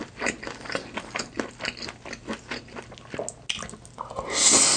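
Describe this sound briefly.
Close-miked wet eating sounds: a rapid run of smacking, clicky chewing.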